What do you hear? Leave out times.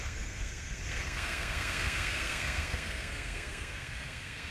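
Wind rushing over a GoPro's microphone during a parachute descent under canopy.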